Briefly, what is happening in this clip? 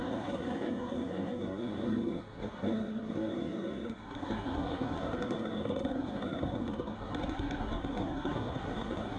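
Dirt bike engine running at low trail speed, heard from on the moving bike.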